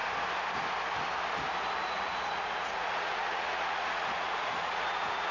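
Hockey arena crowd cheering loudly and steadily as two players fight on the ice.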